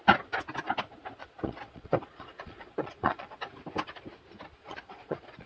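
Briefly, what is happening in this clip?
Hands handling insulated wires and plastic parts around a DIN-rail contactor: irregular small clicks and knocks with short scratchy rustles of cable being moved.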